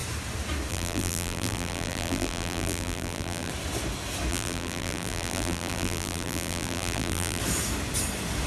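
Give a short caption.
Freight train of enclosed autorack cars rolling steadily past, the steel wheels clattering on the rails under a constant low rumble.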